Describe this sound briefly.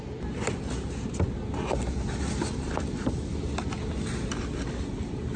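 A kraft-paper takeout box being handled and its flaps opened: about seven short, sharp taps and clicks.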